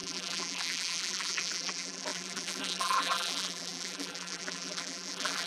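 Dry leaf litter and twigs rustling and crunching under a person's feet and hands as he shifts about at the base of a tree, with a louder crunch about three seconds in. A faint steady high-pitched hum sits behind it.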